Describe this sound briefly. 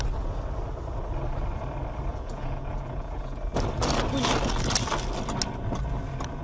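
Road and engine noise inside a car driving on a snowy highway, a steady low rumble.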